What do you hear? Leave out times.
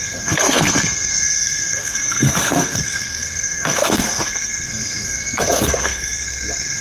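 A common hippopotamus chewing Nile cabbage (water lettuce) at the water's surface.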